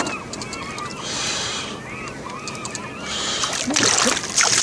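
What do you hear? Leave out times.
Water sloshing and gear clattering in a small boat as a coho salmon is played to the side.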